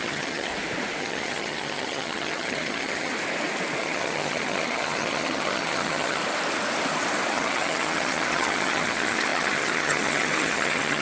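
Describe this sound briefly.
Shallow rocky creek running over stones.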